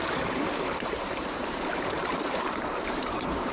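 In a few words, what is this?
waves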